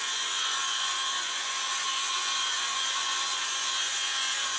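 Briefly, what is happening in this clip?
DeWalt 60V cordless circular saw running steadily as its blade cuts straight through a countertop along a marked line, cutting out the opening for a drop-in sink.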